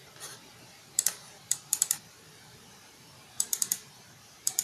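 Light clicking at a computer while navigating folders: short clusters of two to four quick clicks, about a second apart.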